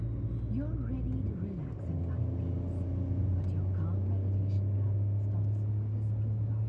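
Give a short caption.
Car interior while driving: the engine's low hum and road rumble, stepping to a new pitch several times as the car changes speed.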